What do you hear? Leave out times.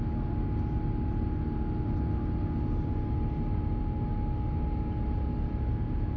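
Airbus A350-900's Rolls-Royce Trent XWB turbofan engines and airflow heard from inside the cabin during the climb.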